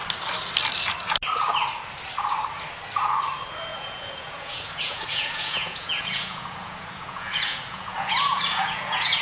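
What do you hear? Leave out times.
Birds chirping and calling.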